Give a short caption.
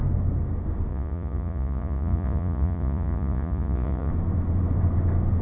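Cummins ISC straight-six diesel of a 2002 Blue Bird CS transit bus running under way, heard from inside the cabin with road noise.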